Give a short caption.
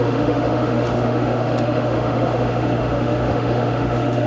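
Aquarium pump humming steadily: a low electrical drone with a few faint ticks.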